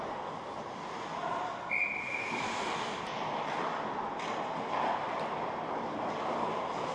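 Ice hockey rink during play, heard from the goal: a steady rushing noise of skates and arena background with faint distant shouts. About one and a half seconds in, a single steady high tone lasts about a second.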